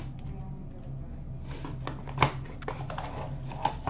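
Hands handling trading cards and hard plastic card holders: a few light clicks and taps with soft sliding of card stock, the sharpest click about halfway through, over a low steady room hum.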